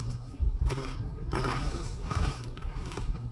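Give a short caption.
Close-miked chewing of a mouthful of lettuce salad: irregular crunchy bites, over a low steady hum.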